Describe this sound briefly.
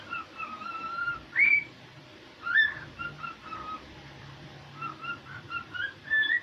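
Cockatiel singing: a long run of short whistled notes, many of them quick upward sweeps, in phrases broken by brief pauses.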